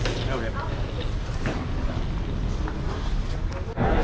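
Busy underground parking-garage ambience: a steady low rumble of vehicles with voices in the background, and light clatter as a suitcase is lifted out of a vehicle's cargo area.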